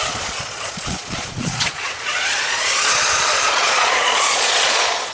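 RC buggy driving fast over paving stones: its motor whining and revving with the throttle over the rasp of its tyres on the pavers, with one sharp knock about two seconds in. The noise dies away near the end.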